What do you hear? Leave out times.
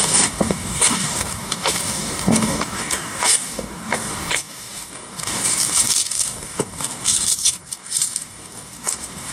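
Food preparation sounds: a knife scraping chopped onion off a wooden cutting board into a cast-iron pot of raw chicken, the pieces pattering in.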